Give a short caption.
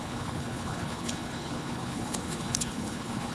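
A carving knife whittling a small wooden figure, giving a few faint, sharp clicks as the blade slices off chips, over a steady low background hum.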